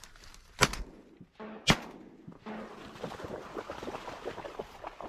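Two shotgun shots about a second apart, fired at incoming ducks, followed by a quieter run of rapid short sounds.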